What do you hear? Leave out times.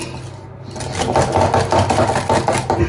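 Wire whisk beating praliné into thick crème pâtissière in a glass bowl.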